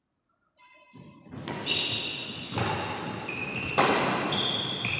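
Badminton rally in a large, echoing hall: sneakers squeak on the court floor and rackets strike the shuttlecock. The sound starts about a second in, and two sharp hits come about a second and a half apart.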